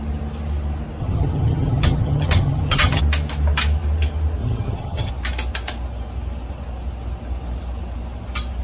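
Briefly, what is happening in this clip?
Scattered clicks, taps and scrapes of a hand screwdriver and small screws against a metal ceiling fan canopy as the screws are driven in by hand.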